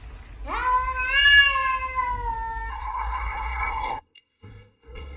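A domestic cat gives one long drawn-out meow of about three and a half seconds. It rises at the start, holds, then slowly sinks in pitch before cutting off abruptly. Just before the end, a few short clicks and sounds follow.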